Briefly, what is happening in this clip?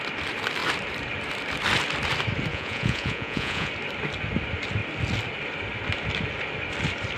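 Thin clear plastic packaging crinkling and rustling as a folded shirt is unwrapped and handled, with irregular sharp crackles.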